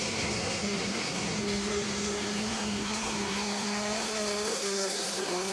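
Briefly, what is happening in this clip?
Diesel pulling truck of the 2.6 turbo class, its engine held at high revs under load during a pull.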